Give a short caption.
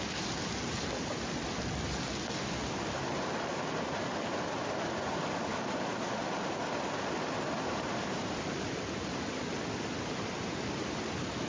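Steady rushing of a flowing stream, with a few sharp clicks over it.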